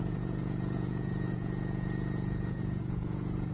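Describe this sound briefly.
Cruiser motorcycle engine running steadily at road speed, heard from the rider's seat with wind and road noise. The engine note climbs slowly.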